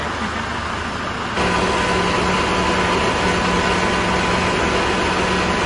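Steady hum of idling vehicle engines. About one and a half seconds in it switches abruptly to a louder hum with a steady high-pitched tone.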